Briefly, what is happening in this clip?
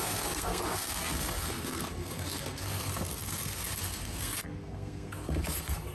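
Packaging of a new blender being unwrapped.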